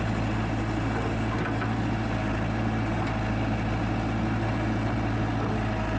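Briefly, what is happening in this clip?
Four-cylinder Perkins diesel engine of a 1998 JCB 210S Series II backhoe loader running steadily while the backhoe arm digs.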